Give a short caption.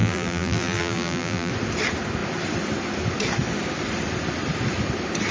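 Metal spatula stirring and scraping mahua fruits and sesame paste around a metal kadai.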